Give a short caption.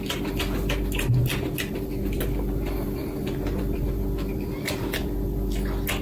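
Instant noodles being slurped from a bowl of soup.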